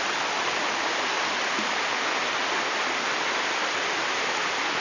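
Rushing mountain water running over rocks, a steady, loud, even rush with no change.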